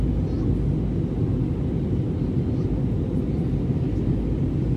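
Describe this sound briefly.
Steady low roar of an Airbus A320 in flight heard inside the cabin: engine and airflow noise that holds even throughout.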